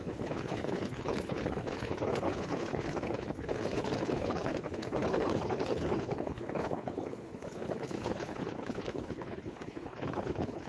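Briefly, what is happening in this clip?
Coal train's hopper cars rolling past with a steady rumble of wheels on the rails, mixed with wind on the microphone.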